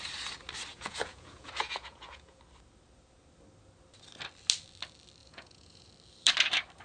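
Clear plastic packaging tray crinkling and clicking as a phone case is handled and pulled from it, with a short run of sharp crackles about six and a half seconds in.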